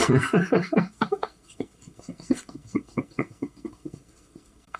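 A man laughing: a loud outburst at the start, then a fast run of breathy laughs that fade out over about four seconds.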